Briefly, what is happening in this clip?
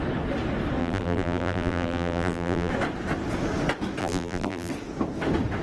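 Bombardier R62A subway train pulling into an elevated station, running loud and steady, with a run of sharp wheel clicks over the rail joints as the cars pass.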